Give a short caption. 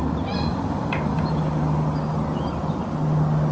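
Distant waterfowl on a lake calling.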